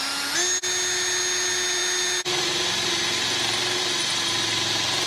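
18V cordless drill on its slow-speed setting, spinning up with a rising whine and then running steadily as the bit bores a 5 mm hole through the steel rear mudguard of a motorcycle. The motor dips briefly about half a second in and again about two seconds in.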